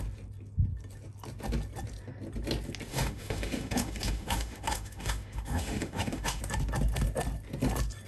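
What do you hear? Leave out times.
Rim of a small stainless steel bowl scraping the scales off a whole hilsa fish: quick rasping clicks, stroke after stroke, with a few short pauses.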